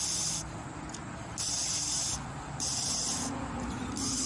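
Air hissing through a lawn mower carburetor's fuel inlet and needle-and-seat valve as someone blows through it by mouth in four short puffs. The air gets through, a sign that the needle and seat are working.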